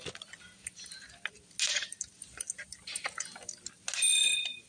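Scattered small clicks and knocks of metal parts being handled at an engine block, with a sharper metallic clink about four seconds in that rings briefly.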